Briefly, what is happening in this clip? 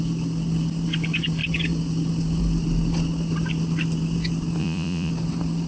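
Budgerigars giving short, high chirps here and there.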